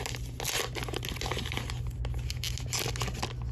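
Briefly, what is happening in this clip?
Foil wrapper of a Pokémon trading card booster pack being torn open and crinkled by hand.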